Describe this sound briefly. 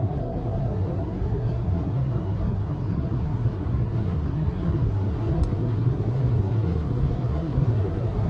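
Cabin noise inside a BMW X6 xDrive40d at autobahn speed.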